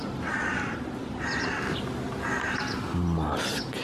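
A bird calling three times, about a second apart, with a brief low murmur just after three seconds in.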